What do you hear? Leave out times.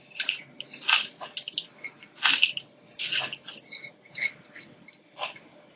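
Dry-roasted whole spices (cumin and coriander seeds) pouring from a dish into a plastic grinder jar onto dried red chillies, pattering and rattling in short spurts.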